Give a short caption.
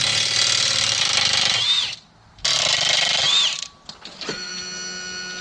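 Cordless impact wrench hammering the propeller nut off an outboard's prop shaft in two bursts.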